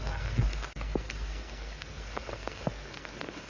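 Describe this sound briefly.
Heavy rain pouring onto a wet, puddled street: a steady hiss crowded with sharp drips and splashes.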